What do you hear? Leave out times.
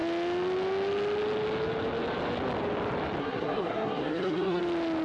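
Onboard sound of a 2007 Honda CBR600RR's inline-four engine at racing revs.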